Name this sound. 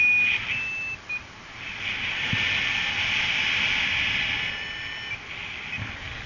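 variometer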